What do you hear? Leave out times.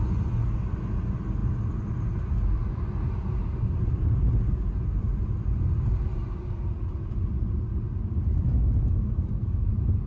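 Car driving in toll-road traffic, heard from inside the cabin: a steady low rumble of engine and tyres on the road.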